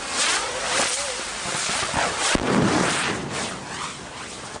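A sparking ground firework throwing out a shower of sparks: a loud rushing hiss that surges several times and eases off near the end.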